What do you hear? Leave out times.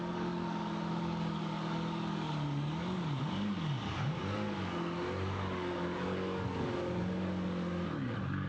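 Mercedes-AMG GT Track Series race car's 4.0-litre twin-turbo V8 running at crawling speed.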